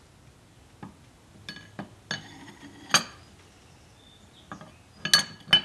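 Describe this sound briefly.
Steel and cast-iron parts of an antique lathe headstock clinking and clanking as the spindle and its gears are handled and fitted, with a long steel rod worked into the spindle. The sound is a series of sharp metallic knocks with a ringing tone, plus a few short scraping rubs.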